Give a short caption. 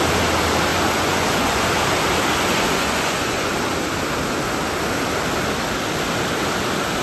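Ocean surf: waves breaking and washing in as a steady rushing roar.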